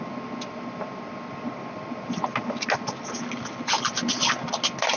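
Pages of a paper booklet being turned and handled: a quiet start, then a cluster of short rustles and crackles from about halfway in, the loudest just before the end.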